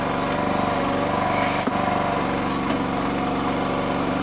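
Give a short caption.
Red Rock mini towable backhoe's small engine running steadily under load, driving the hydraulics while the bucket digs through mud and rocks.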